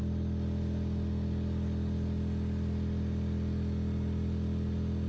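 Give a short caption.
Steady, engine-like motor hum.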